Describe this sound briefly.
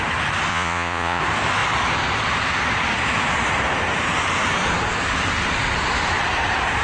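Airbus A380's four jet engines running steadily on final approach.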